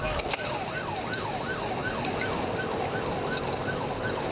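Police car siren sounding a fast yelp, its pitch rising and falling about twice a second, heard from inside the pursuing patrol car with road noise underneath.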